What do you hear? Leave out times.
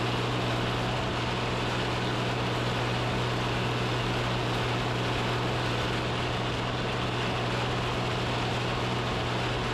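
Oliver 1555 tractor engine running at a steady, unchanging pitch as the tractor drives across the field.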